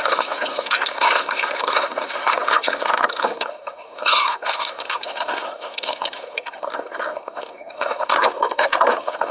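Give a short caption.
Handling noises from fitting a brass adapter onto a copper pipe stub-out: irregular clicks, taps and brief scraping.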